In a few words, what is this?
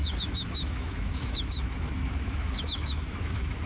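chick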